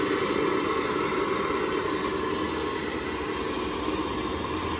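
Chaulbara (rice-batter fritters) deep-frying in a kadai of hot oil: a steady sizzle, mixed with street traffic and an engine rumble that grows stronger about four seconds in.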